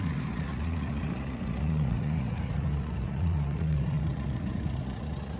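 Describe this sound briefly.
Diesel engine of a Hitachi ZX160LC-6 excavator idling steadily.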